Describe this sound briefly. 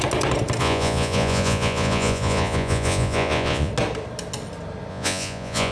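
Two steel spatulas chopping and tapping on a frozen stainless-steel cold plate as they work a liquid ice cream mix.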